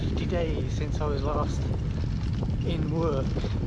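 Wind buffeting the microphone of a handheld camera on a moving bicycle, a steady low rumble, with a man's voice talking over it.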